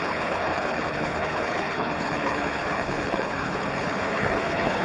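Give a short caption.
Small engine of a street go-kart running as the kart drives along, its pitch rising and falling a little, mixed with a steady rush of wind over the kart-mounted microphone.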